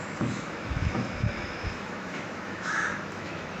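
Hands working flour, butter and egg together in a ceramic bowl, with a few faint soft knocks against the bowl. A short bird call about three seconds in.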